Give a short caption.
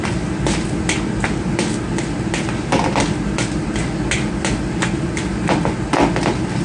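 A fork mashing a ripe banana in a plastic mixing bowl: irregular clicks and taps of the fork against the bowl, over a steady low hum.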